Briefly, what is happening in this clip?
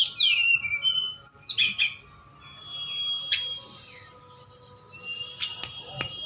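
Caged songbirds, an SRDC (sikatan rimba dada coklat) and a tledekan gunung, singing against each other in a duel: a fast run of high whistled notes, quick sweeps and trills, phrase after phrase with short pauses between them.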